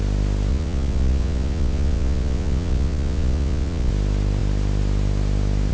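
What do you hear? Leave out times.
Steady electrical hum and hiss with no live sound: the camcorder's microphone was unplugged, so only the recorder's own hum and noise were captured.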